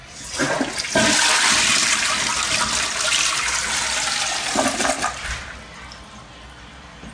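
TOTO Aquia III dual-flush toilet flushing: a rush of water starts about half a second in and runs for about five seconds, with a burst of gurgling near the end as the siphon breaks, then it dies away.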